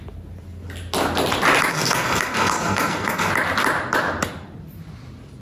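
Audience applauding. The applause begins about a second in and dies away after about three and a half seconds. Within it, one clapper's sharp, evenly spaced claps stand out about three times a second.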